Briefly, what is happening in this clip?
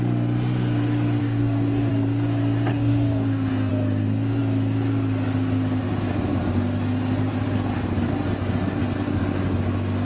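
Side-by-side UTV engine running steadily from inside the open cab, its pitch dipping and rising a little with the throttle, over the noise of the ride.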